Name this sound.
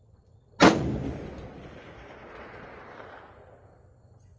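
rifle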